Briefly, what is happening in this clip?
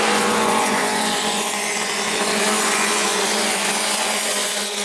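Engines of several Bomber-class stock cars racing together on an oval track, their pitch rising and falling as the drivers get on and off the throttle.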